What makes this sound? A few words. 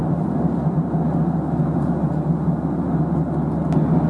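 airliner cabin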